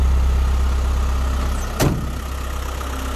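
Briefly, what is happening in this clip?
Toyota Land Cruiser BJ43's diesel engine idling steadily with a deep, even hum.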